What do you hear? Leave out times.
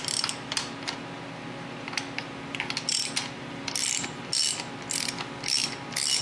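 Hand ratchet tightening the bolts of a mechanical fuel pump on an engine block, heard as short runs of quick pawl clicks separated by pauses.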